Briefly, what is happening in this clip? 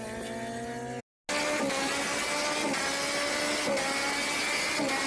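Honda S2000 engine revving hard during drifts, in cut-together clips.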